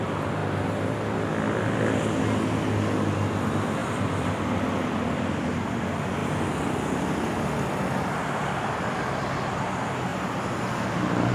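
Road traffic: cars and motorcycles running past on a multi-lane road, a steady rush with a low engine hum. One vehicle passes louder near the end.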